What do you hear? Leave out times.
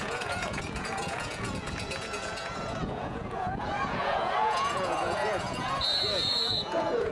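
Spectators at a football game: many voices talking and calling out at once, with no single clear talker.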